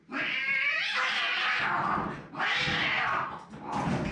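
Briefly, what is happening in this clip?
A fractious domestic cat yowling and hissing in defensive aggression.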